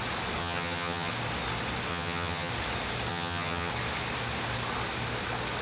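Steady, even rushing of running stream water, with no breaks or sudden sounds.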